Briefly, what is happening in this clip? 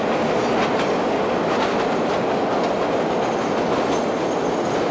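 Chicago L rapid transit train running, heard from aboard: a steady rumble of steel wheels on rail, with clicks from the rail joints and a few steady tones underneath.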